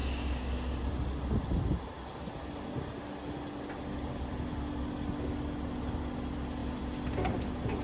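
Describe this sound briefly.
Tracked excavator's diesel engine running steadily under load, with two crashes of dirt and rocks dumped from the bucket into the steel box of a dump truck.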